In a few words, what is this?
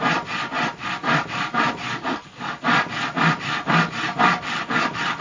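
hand saw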